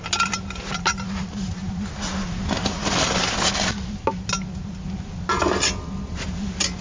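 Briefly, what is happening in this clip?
Camp cooking gear being handled.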